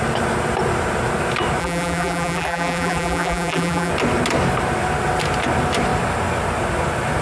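Sharp metal clicks and clunks, about a dozen at irregular intervals, from the engine lathe's carriage apron levers and handwheel being worked by hand. Steady machine noise underneath.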